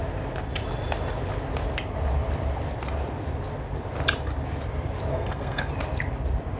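Fingers squishing and mixing rice with chicken curry on a metal plate, with wet, sticky clicks scattered throughout, then a bite into a piece of chicken near the end. A steady low hum runs underneath.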